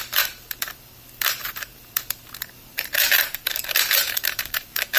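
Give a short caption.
Alpha V 3x3 speedcube being turned by hand: quick runs of plastic layer turns, clicking and scraping.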